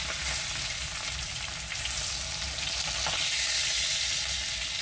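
Salmon pieces sizzling as they fry in a metal pan, swelling louder about three and a half seconds in, with a few light clicks of a metal spoon turning the fish.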